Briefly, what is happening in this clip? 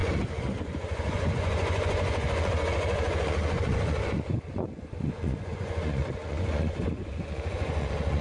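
Suzuki Skywave 250 scooter's single-cylinder four-stroke engine idling steadily.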